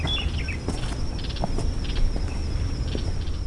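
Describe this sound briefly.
Footsteps on a rocky, stony hiking trail: irregular scuffs and crunches of boots on loose stone.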